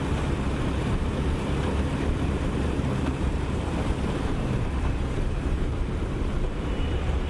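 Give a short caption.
Dronningborg D1200 combine harvester running under load while cutting and threshing barley: a steady engine note mixed with the even rumble of the harvesting machinery.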